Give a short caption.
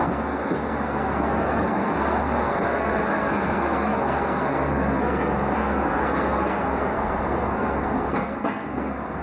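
Class 158 Sprinter diesel multiple unit running alongside the platform: a steady rumble of engine and wheels on rail, with a few sharp clicks over rail joints.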